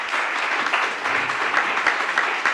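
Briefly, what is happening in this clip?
Audience applauding steadily, many people clapping at the close of a lecture.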